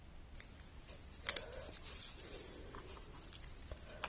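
Cardstock paper being handled: faint rustling and small taps as paper leaves are slipped in between paper flowers on a wreath, with one sharper crackle of paper about one and a half seconds in.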